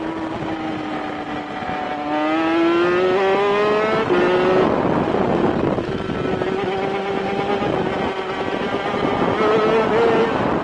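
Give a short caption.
A 250cc superkart's VM twin-cylinder two-stroke engine at racing speed, heard from on board. The engine note drops.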